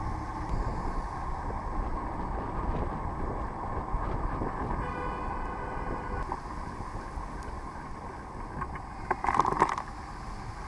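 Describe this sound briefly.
Wind buffeting the microphone and the rumble of traffic on a wet road while riding a bike in the rain.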